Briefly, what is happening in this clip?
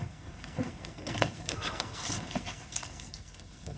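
Handling noises of someone moving about a room: irregular clicks, knocks and rustling.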